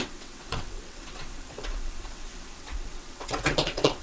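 A few light, sharp clicks and taps, with a quick cluster of them near the end.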